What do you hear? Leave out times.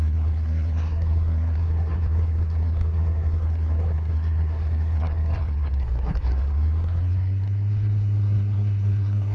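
Car engine running on the move.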